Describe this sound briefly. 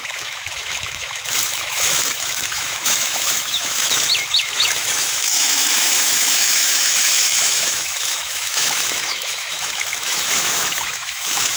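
A dense school of fish thrashing and splashing at the surface of a pond, a steady churning patter of water.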